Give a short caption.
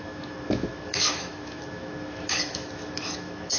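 A fork clinking and scraping against a bowl while mixing noodles.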